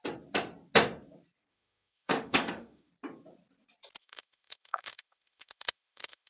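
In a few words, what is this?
metal cover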